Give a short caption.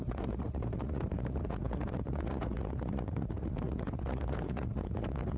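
Wind rushing at the microphone through an open window of a moving RER commuter train, over the steady rumble of the train running on the rails. The noise is loud and unbroken, with many small clicks.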